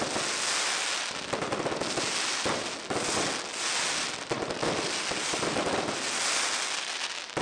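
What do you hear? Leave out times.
Aerial fireworks going off in a dense, unbroken barrage of rapid crackling and bangs.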